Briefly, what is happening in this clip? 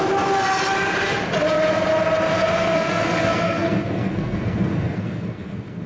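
Lamborghini Murciélago LP640's V12 accelerating in a road tunnel.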